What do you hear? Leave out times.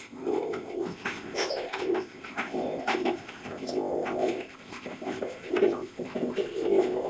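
Uzbek tumbler pigeons cooing repeatedly, phrase after phrase.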